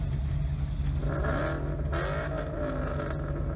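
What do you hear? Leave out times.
Vehicle engine running as it drives slowly, a deep steady rumble heard from inside the cab.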